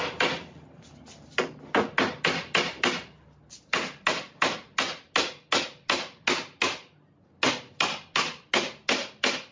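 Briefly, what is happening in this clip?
Hammer blows on the top rail of a wooden panel frame.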